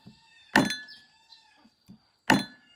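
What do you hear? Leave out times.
A cleaver chopping through an eel on a thick wooden chopping block.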